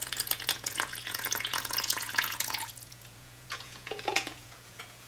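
Water pouring from a bottle into a small plastic cup water dish, splashing for about three and a half seconds. A few brief knocks follow near the end.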